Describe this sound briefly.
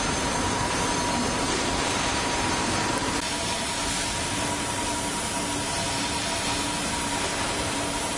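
Cutting torch on a Kaltenbach WBZ 1500 plate profiling machine cutting steel plate: a loud, steady hiss, with faint steady machine tones underneath.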